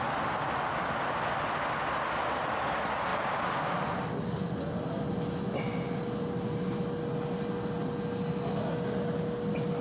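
Steady outdoor noise for about four seconds, which then falls away into quieter indoor room tone with a steady hum.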